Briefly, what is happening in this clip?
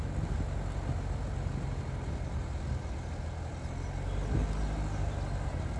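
A motor vehicle's engine running steadily with a low rumble.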